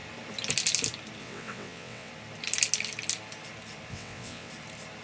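Aerosol spray paint can spraying in two short bursts, about a second in and about three seconds in.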